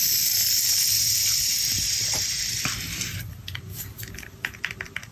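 Small clicks from a Daiwa Steez A baitcasting reel's brake dial being turned to loosen the braking, a quick irregular run of clicks in the second half. Before that, a soft steady hiss that stops about three and a half seconds in.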